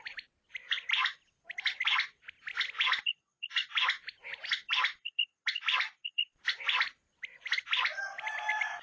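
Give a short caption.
Common quail calling.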